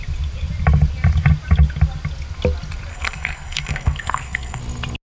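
Knocks of an action camera's housing bumping and being handled as it is lowered into a fish tank, with water splashing and trickling at the surface. The sound cuts off abruptly near the end.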